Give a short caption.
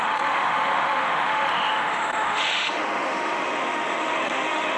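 Antique Frick circular sawmill running steadily, a loud machine hum with several held pitches.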